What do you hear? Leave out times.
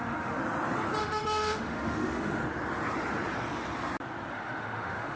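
Steady motorway traffic noise from passing cars and lorries, with lorry air horns sounding over it.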